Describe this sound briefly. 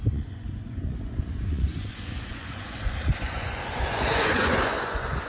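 Electric scooter passing close by on tarmac.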